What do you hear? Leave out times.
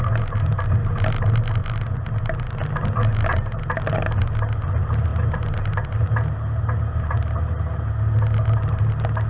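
Off-road vehicle driving over a rocky gravel trail: a steady engine hum with frequent knocks and crunching from stones under the tyres.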